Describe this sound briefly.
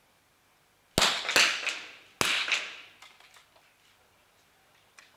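Smallbore .22 target rifles firing in the prone position: about six single shots from different shooting points.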